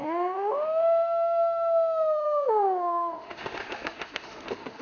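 A single wolf howl that rises, holds one long steady note, then falls away about three seconds in. A quicker, quieter run of crackling clicks follows to the end.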